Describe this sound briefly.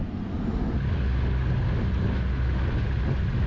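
Outboard motor running at a steady cruising speed as the boat travels, with wind buffeting the microphone.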